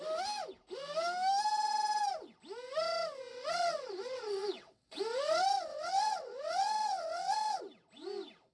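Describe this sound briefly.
Rocket 2948 3450 kV brushless RC boat motor spooled up on the bench for the first time with its freshly greased flex drive cable in.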